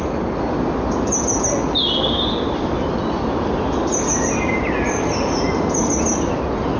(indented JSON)
{
  "title": "Dulwich Wood",
  "date": "2010-04-16 16:20:00",
  "description": "Recorded during the flypath closure week due to the ash cloud.\nRecorder: Edirol R4 Pro\nMicrophones: Oktava MK-012 in Bluround® setup",
  "latitude": "51.43",
  "longitude": "-0.07",
  "altitude": "97",
  "timezone": "Europe/London"
}